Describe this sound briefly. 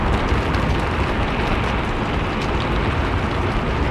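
Steady rain falling: an even hiss with many scattered sharp ticks of single drops striking a surface.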